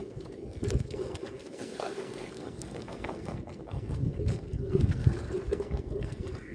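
Wet monofilament gill net being hauled and picked aboard a wooden outrigger boat, water trickling and dripping off the mesh with light rustles. Underneath runs a steady engine hum, and low gusts buffet the microphone now and then.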